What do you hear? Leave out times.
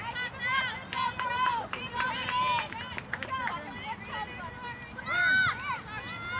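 Women's voices shouting and calling across a soccer field during play, distant and not forming clear words.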